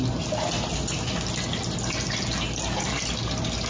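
Pork longganisa frying in a pan, a steady crackling sizzle.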